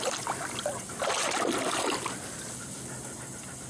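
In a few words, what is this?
water splashing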